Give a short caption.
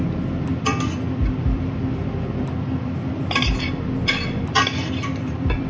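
Metal serving spoon scraping and clinking against a stainless steel sauté pan as stir-fried broccoli and tofu are spooned out into a bowl: about seven sharp, irregular clinks over a steady low hum.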